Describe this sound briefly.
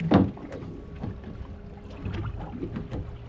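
Outboard motors idling steadily on a boat at sea, with wind rumble on the microphone and a few sharp knocks.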